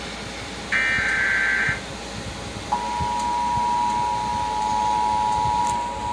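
Emergency Alert System tones played through a television: a one-second SAME header data burst, a harsh warbling tone about a second in, then after a short pause the steady two-tone EAS attention signal from about three seconds in. It is the alert heralding a broadcast tornado warning.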